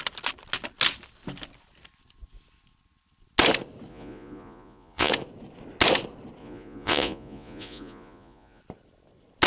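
Five single shots from an AR-15 carbine firing 5.56 mm ammunition, spaced one to two and a half seconds apart, each followed by a short echo. Lighter clicks and rattles of handling come before the first shot and again near the end.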